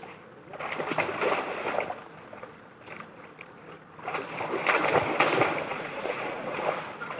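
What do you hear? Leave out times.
A dog wading and splashing through a shallow stream.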